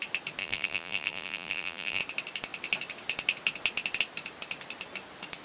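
Toothpick piercing aluminium foil stretched over a hookah bowl: a quick, even run of small crisp pops, one for each hole, with a brief pause near the end.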